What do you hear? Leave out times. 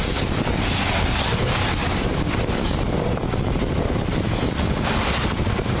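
Pressure-washer wand spraying a semi tractor's cab and wheels: a steady hiss of spray over the low, steady run of an engine.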